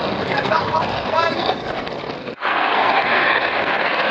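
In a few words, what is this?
jet engine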